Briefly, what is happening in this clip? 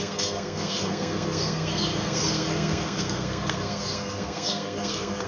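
Small birds chirping in short, repeated high chirps over a steady low hum, with a few sharp clicks.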